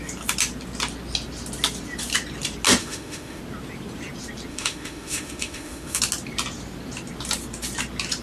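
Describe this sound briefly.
Hands handling trading cards, with scattered light clicks.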